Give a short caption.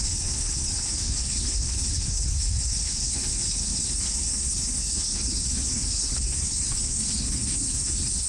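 Steady high-pitched drone of insects, over a low rumble.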